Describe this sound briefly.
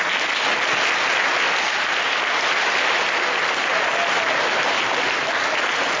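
Audience applauding.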